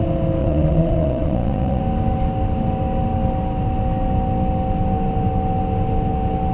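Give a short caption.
Running sound inside a Kintetsu Ise-Shima Liner limited express car: a steady low rumble of wheels on rail, with several faint motor tones sliding slowly down in pitch.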